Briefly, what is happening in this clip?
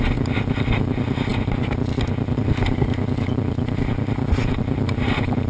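Steady low rumbling noise from a moving action camera's microphone, broken by a few sharp knocks.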